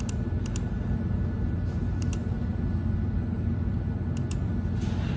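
Short, sharp clicks, mostly in quick pairs, as fingers tap the stone bridge saw's CNC touchscreen keypad, over a steady low hum.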